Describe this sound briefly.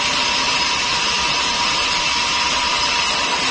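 Sawmill band saw running steadily and cutting through meranti timber fed in by hand, a dense even noise with a high, steady whine.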